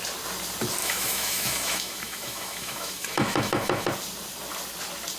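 Rubber spatula scraping cookie dough down the sides of a stand-mixer bowl. A little over three seconds in come about five quick sharp knocks of the spatula against the bowl.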